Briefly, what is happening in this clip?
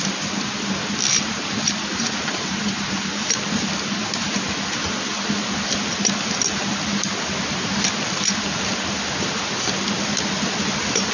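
Knife blade cutting into bamboo: about twenty sharp, irregular clicks and cracks as a pronged bamboo fishing spear is shaped by hand.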